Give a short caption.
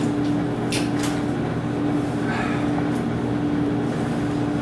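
Steady mechanical hum with one constant low tone under an even background noise.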